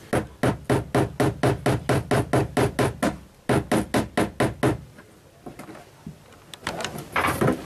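Small hammer tapping tiny steel track pins through model railway track into a cork-covered baseboard: quick, light strikes about four half a second in two runs with a brief pause, stopping about four and a half seconds in. A few louder knocks come near the end.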